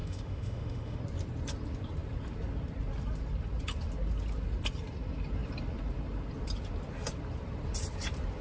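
Hands picking through a bowl of seafood boil and chewing: scattered soft clicks of shells and wet, squishy handling, over a steady low rumble.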